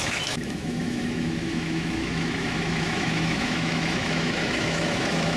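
A vehicle engine idling steadily, a low hum with an even pulse. The sound changes abruptly about half a second in.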